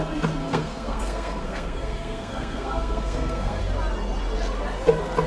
ballade dans le marche couvert de saint pierre de la reunion